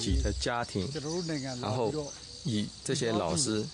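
A man speaking, with a steady chirring of insects, crickets by the sound tag, in the background.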